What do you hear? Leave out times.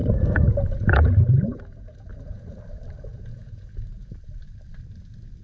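Muffled underwater water noise picked up through a GoPro housing.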